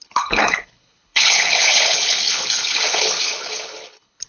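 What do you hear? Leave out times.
Short kitchen sounds broken by brief silences: a knife slicing cured pork belly on a wooden board, along with pot and utensil clatter.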